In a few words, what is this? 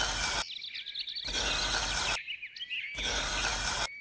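palette knife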